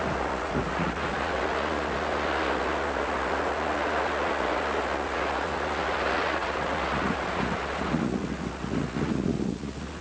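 Wind buffeting the microphone on an open beach over the rush of surf, a steady noisy rush that turns gustier in the last couple of seconds.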